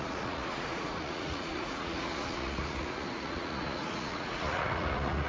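Jet engines of a Delta Airbus A330-900neo at takeoff thrust, a steady loud roar as the airliner accelerates down the runway and lifts off, with wind buffeting the microphone as an uneven low rumble.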